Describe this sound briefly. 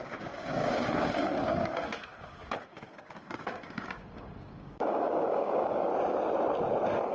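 Skateboard wheels rolling over pavement, with sharp clacks from the board popping and landing.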